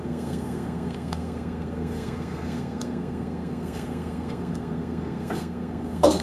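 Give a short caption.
Trading cards being slid off a hand-held Yu-Gi-Oh deck one at a time, faint rustles and light clicks over a steady low hum.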